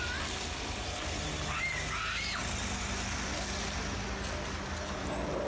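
Wind rumbling on a phone microphone, with short up-and-down chirping calls near the start and again about one and a half seconds in. A low steady hum joins about a second in.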